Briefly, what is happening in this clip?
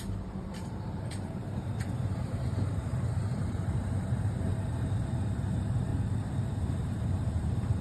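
Fisher & Paykel ED55NZ clothes dryer running: a steady motor hum with the drum turning a load of clothes.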